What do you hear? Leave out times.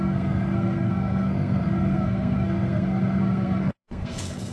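Steady electric hum of a Nurture Right 360 egg incubator's fan running, made of a few level tones.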